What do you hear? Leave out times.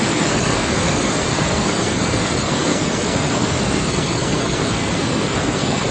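Silty glacial meltwater river rushing in white-water rapids over rocks, a steady, loud roar of water.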